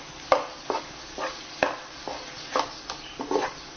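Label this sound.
stirring pan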